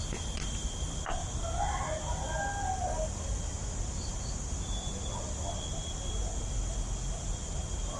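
Insects chirring steadily in a high, continuous drone, with a few light knocks of wood pieces set down on a wooden stump in the first second or so. A rooster crows faintly in the distance about two seconds in.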